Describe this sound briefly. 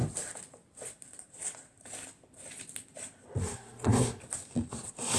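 Hands kneading, pressing flat and stretching pink slime on a wooden tabletop: irregular sticky squishes and clicks with an occasional thunk of a hand on the table.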